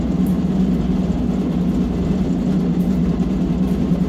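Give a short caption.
Diesel-electric locomotive running at speed, heard from inside the cab: a steady, unbroken engine drone with a strong low hum.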